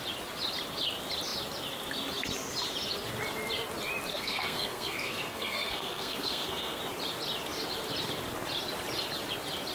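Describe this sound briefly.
A busy background chorus of small birds: many short, high-pitched chirps overlapping without a break, with a few lower whistled notes now and then, over a faint outdoor hiss.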